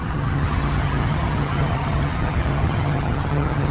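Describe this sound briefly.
Steady road-traffic noise from a busy multi-lane road far below, heard from high above, with many vehicles blending into one continuous wash.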